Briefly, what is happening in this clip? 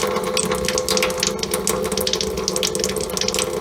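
Thin stream of water from a reverse-osmosis drinking-water faucet splashing steadily into a stainless-steel sink: the RO storage tank being flushed, its flow already reduced as the tank runs empty.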